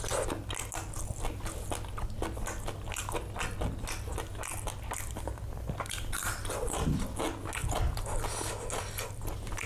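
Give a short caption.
Close-miked eating: a person chewing and biting curried prawns, a dense run of small sharp clicks with a steady low hum underneath.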